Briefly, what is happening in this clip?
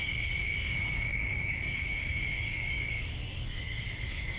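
Night insect chorus trilling steadily at a high pitch.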